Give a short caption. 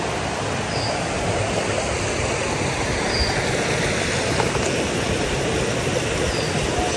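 Water rushing steadily along a narrow stone-lined channel and shallow rocky stream.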